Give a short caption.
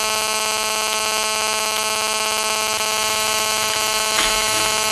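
A faint, steady electrical buzz with a pitched hum that switches on suddenly, with a few faint ticks over it.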